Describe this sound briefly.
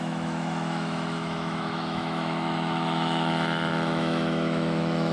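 Road traffic on a highway.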